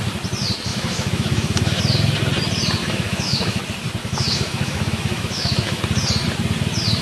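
A bird repeating a short, high, downward-sliding chirp about every two-thirds of a second, over a low rumbling background noise.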